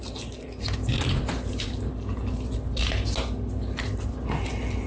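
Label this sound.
tin snips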